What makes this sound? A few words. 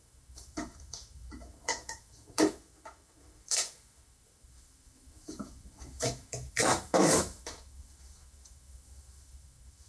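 handling noise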